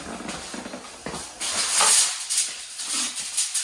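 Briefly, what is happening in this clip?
A baking dish being slid into a home oven.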